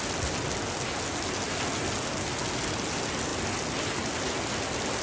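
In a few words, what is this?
rain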